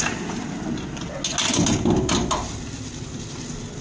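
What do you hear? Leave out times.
Plastic shopping bags rustling as they are handled.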